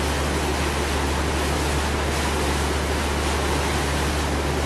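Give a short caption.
Steady rush of wind and water with a low engine drone, heard from aboard a moving river cruise boat.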